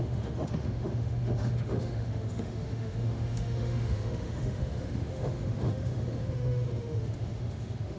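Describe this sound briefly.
A small vehicle riding along a road.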